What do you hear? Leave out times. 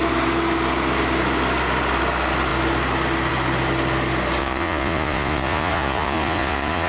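Bobcat S160 Turbo skid steer's turbocharged diesel engine running steadily while the machine is operated, with a humming tone that comes and goes several times over the engine noise.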